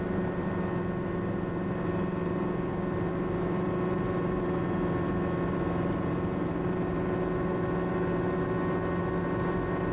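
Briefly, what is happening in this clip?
Schweizer 300 helicopter's four-cylinder piston engine, rotors and transmission heard from inside the cabin while hover-taxiing low. It is a steady, dense drone made of many held tones, with no change in pitch.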